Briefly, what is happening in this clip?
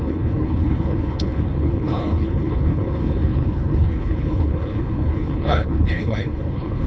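Steady road and engine noise inside a car cruising at highway speed: a loud, even low rumble of tyres on pavement and running engine.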